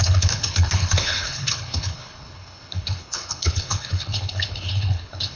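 Typing on a computer keyboard: quick, irregular keystrokes in a burst at the start, then a second run starting a little after two and a half seconds in.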